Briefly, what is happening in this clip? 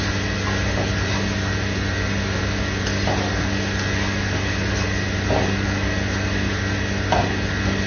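A spatula stirring through tomatoes and onions in a nonstick frying pan.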